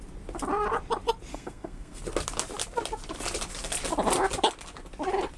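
Domestic hens clucking in several short bouts while feeding, over a run of quick sharp taps as their beaks peck food from a hand and the wooden boards.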